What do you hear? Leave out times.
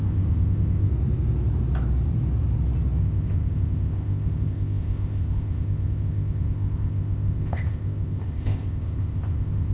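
Vehicle engine and road noise: a steady low rumble, with a few short rattles and knocks scattered through it.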